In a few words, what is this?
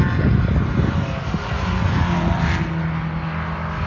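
race car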